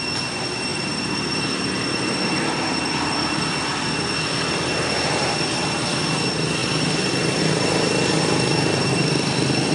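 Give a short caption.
Outdoor ambience.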